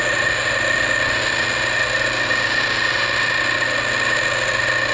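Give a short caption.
Bench grinder wheel grinding a high-speed steel lathe tool bit.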